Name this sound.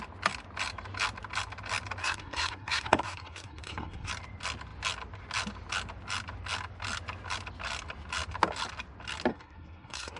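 ratchet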